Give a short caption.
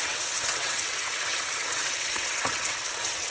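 Food frying in hot oil in a pan: a steady sizzle with scattered small crackles and pops.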